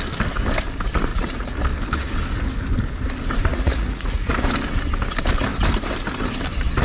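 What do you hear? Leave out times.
Mountain bike ridden down a rough dirt and rock trail, heard from a rider-mounted camera: steady wind rushing over the microphone and tyres rolling, with frequent clicks, rattles and clunks from the bike over the rough ground.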